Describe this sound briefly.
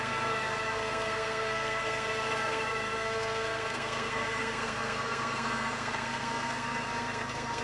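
Winch running steadily with an even whine, pulling a heavy steel wood-mill frame over onto its wheels.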